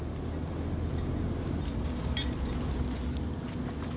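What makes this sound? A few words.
tugboat engine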